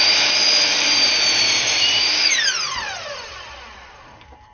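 Bosch miter saw's motor and blade running at full speed with a high whine as it makes the first 30-degree cut through laminated wood stock. About two and a half seconds in, the trigger is released and the whine falls steadily in pitch as the blade spins down.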